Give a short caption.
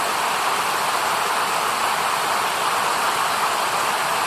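A shallow mountain stream rushing steadily over rocks.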